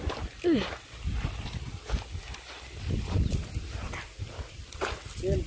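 Steps and crutch tips thudding irregularly on dry, straw-strewn dirt. There is a short falling call about a second in and a longer wavering call near the end.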